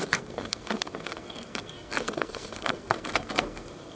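A plastic protein-powder pouch crinkling and rustling as it is handled, in a string of irregular crackles.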